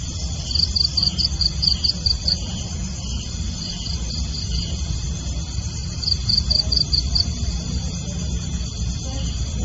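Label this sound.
insect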